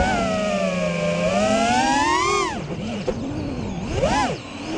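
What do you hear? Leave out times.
Brushless motors and propellers of an Armattan Rooster FPV freestyle quadcopter on a 4S battery, heard from its onboard camera, whining as the pilot works the throttle.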